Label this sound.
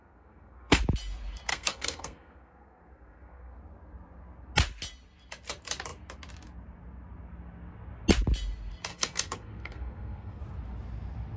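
rifle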